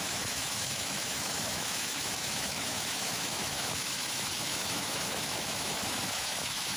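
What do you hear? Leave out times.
Thin waterfall spilling down a rock cliff and splashing onto the stones below.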